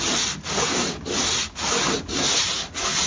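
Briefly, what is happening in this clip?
Hand sanding with a 60-grit sanding block on a fiberglass-and-epoxy patch on a KR2S wing.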